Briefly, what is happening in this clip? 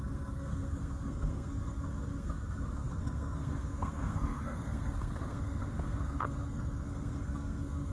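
1952 Morris Minor's engine running at a steady cruise of about 30 mph, heard from inside the car as a constant low drone.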